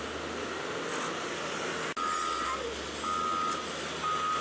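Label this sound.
reversing alarm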